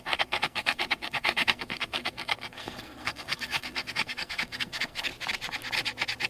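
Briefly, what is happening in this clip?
Knife blade scraping across birch bark in quick repeated strokes, shaving the bark down.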